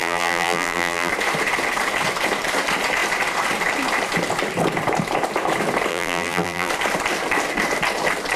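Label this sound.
applause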